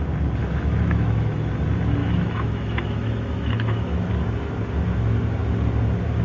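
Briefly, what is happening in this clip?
Submerged aquarium filter pump in the water, humming steadily.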